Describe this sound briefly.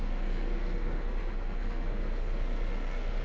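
Heuliez Access'Bus GX 127 midibus's diesel engine idling steadily at a stop, a deep even rumble.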